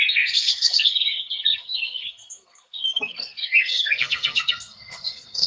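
Birds chirping and trilling in quick high calls, with a brief pause about halfway through and a fast rattling trill near the end.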